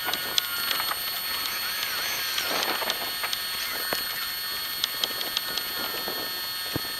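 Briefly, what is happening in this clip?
Jackson Flex Drive E electric kayak motor running at its top setting, speed five: a thin wavering whine over a steady crackling hiss of water rushing along the hull.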